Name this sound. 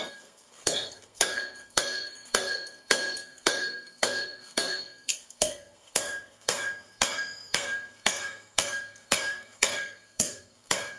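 hammer on anvil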